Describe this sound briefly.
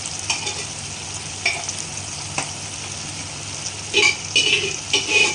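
Chopped aromatics and whole spices sizzling in hot oil in a nonstick kadhai as a metal spoon stirs them.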